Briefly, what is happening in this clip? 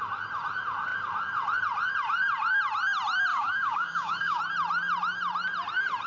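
Emergency vehicle sirens.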